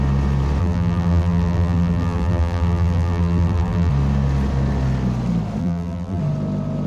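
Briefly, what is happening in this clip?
Sharmax 4 petrol outboard motor running steadily under way on an inflatable boat.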